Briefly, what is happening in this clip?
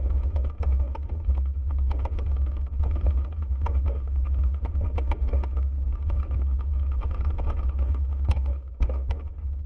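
A vehicle engine running steadily while moving slowly, under a heavy, constant low rumble.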